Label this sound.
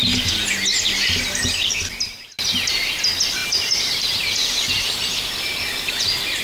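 songbird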